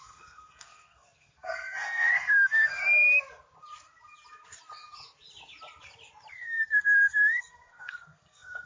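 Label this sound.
rooster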